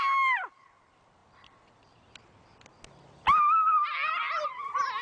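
Boys screaming in fright: one long high scream that falls off about half a second in, then after a pause a second, wavering scream with several voices overlapping.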